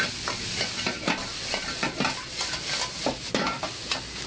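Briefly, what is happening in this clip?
Fried rice sizzling in a wok over a gas burner, with a metal ladle repeatedly scraping and clanking against the wok as the rice is stirred and tossed.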